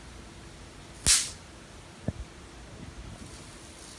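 A homemade negative-ion generator jammer on a 9-volt battery gives one sharp snap about a second in, then a much fainter click a second later.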